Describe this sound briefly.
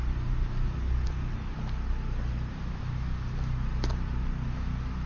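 A steady low rumble, with two sharp clicks.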